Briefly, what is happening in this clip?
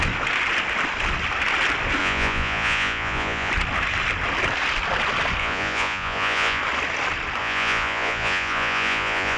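Passenger train running along the line, heard from inside the carriage: a loud, steady rushing noise with an uneven low rumble underneath.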